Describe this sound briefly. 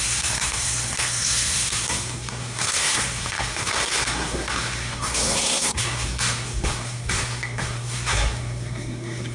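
Food-prep handling: a plastic bag crinkling in irregular stretches, and chopsticks clicking against a ceramic bowl while an egg is beaten, over a steady low hum.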